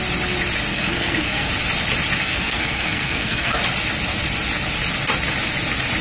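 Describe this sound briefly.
Steady rain falling on tree leaves and leaf-covered ground, with single louder drops ticking here and there.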